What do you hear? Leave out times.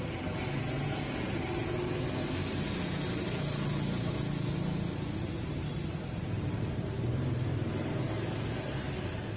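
Single-cylinder four-stroke engine of a Honda Megapro-based custom CB, rebuilt to 228 cc with a 70 mm stroke, running on its stand. The note rises and eases a little now and then. This is the freshly assembled engine's running check.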